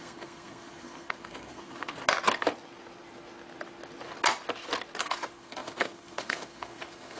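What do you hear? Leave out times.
Cardboard packaging being handled: short scrapes, rubs and knocks of cardboard as a small box is worked out of the carton, in several bursts with pauses between. A faint steady hum sits underneath.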